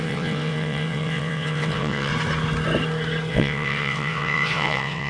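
Small 15-horsepower outboard motor running steadily at low speed with an even hum, a rushing hiss of water and wind over it.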